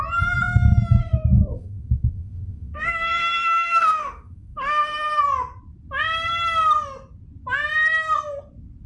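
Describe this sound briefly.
Male cat in heat yowling a mating call to a female.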